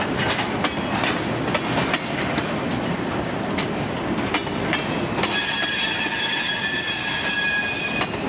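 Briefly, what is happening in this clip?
Freight train cars (covered hoppers and tank cars) rolling past: a steady rumble of wheels on rail with many clicks over the joints.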